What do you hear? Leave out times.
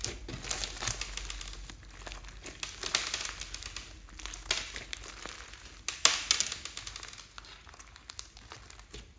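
Hands squeezing and kneading a large mass of glossy slime mixed with foam beads, giving dense, irregular clicks and crackles of the slime working.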